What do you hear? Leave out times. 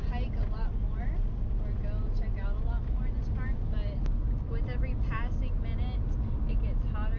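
Ford Transit van driving on an open road, heard from inside the cab: a steady, loud low rumble of road, engine and wind noise, with air rushing in through an open side window.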